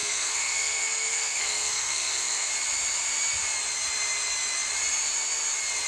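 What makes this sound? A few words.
plastic extruder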